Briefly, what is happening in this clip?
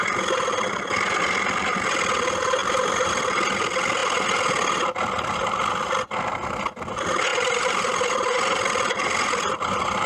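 Flat hand file scraping across the steel jaws of old pincers in steady strokes, breaking off briefly several times.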